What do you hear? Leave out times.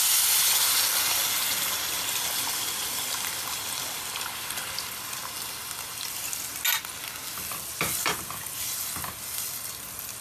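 Water poured into a pot of rice stirred in hot oil, hissing and sizzling loudly as it hits.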